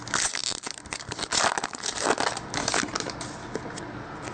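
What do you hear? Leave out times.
Foil wrapper of a trading-card pack crinkling and tearing as it is ripped open by hand.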